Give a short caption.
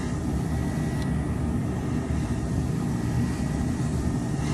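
Steady whir of an electric shop machine motor running at constant speed, with a thin high whine held throughout and a few faint clicks.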